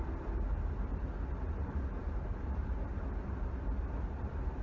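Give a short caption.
Cabin sound of a 1966 Dodge Dart GT under way: its 225 slant six engine running with a steady low rumble of road and wind noise, and a few brief knocks from the road.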